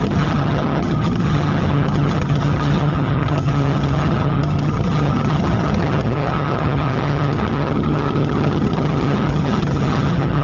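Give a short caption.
Aerial fireworks bursting in a dense, continuous barrage, bangs and crackles overlapping with no gaps between them.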